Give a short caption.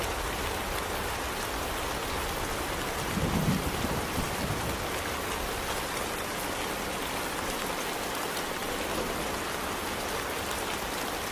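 Steady rain ambience, an even hiss of falling rain.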